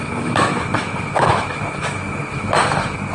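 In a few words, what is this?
badminton racket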